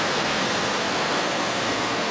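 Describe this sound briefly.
Sea surf breaking over coastal rocks: a steady, even rushing hiss.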